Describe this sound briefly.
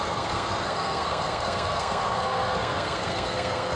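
Model diesel passenger train running along the track: a steady mechanical hum and rumble.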